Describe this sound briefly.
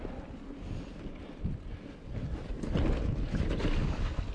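Wind buffeting the microphone of a mountain bike riding fast down a muddy forest trail, with tyres rolling over dirt and stones and the bike rattling and knocking over bumps. The rush rises and falls as the speed changes.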